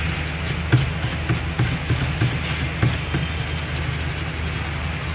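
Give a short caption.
Steady low electrical hum of workbench equipment, with scattered light clicks and taps of small hand tools on a laptop motherboard.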